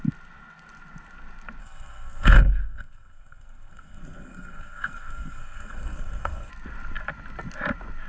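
Speargun fired underwater: one sharp loud bang about two and a half seconds in, against a steady high hum and scattered faint clicks.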